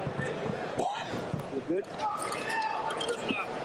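Busy indoor arena hubbub: many voices talking at once, with scattered thuds and short squeaks from shoes on the wrestling mats, and a sharp knock about a second in.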